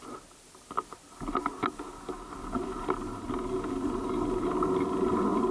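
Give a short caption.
Tyres rolling down a loose gravel road.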